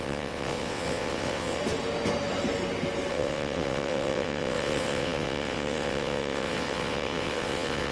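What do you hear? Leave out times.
Loaded biomass hopper wagons of a freight train rolling past at speed, with continuous wheel-on-rail rumble and clatter.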